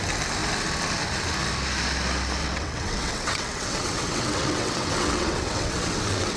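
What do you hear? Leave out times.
Engines of many full-size demolition derby cars running together as a steady low rumble that swells and fades.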